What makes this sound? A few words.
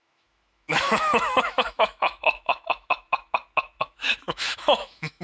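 laughter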